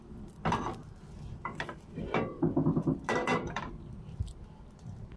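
Metal cookware clinking and knocking on a gas stove, in four short clusters, the sharpest about a second in.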